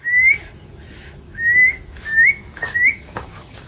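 Four short rising whistles, each under half a second, from a person whistling, with a few sharp clicks among the later ones.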